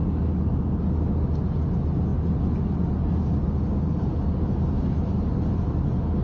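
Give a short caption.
Steady cabin noise of an Airbus A321-200 airliner in flight: the constant low roar of engines and airflow.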